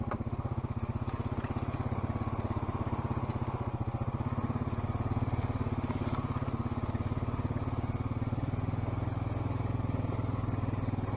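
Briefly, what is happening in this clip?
ATV engine running steadily at low, even speed, heard close up from on board, with a constant deep hum that barely changes.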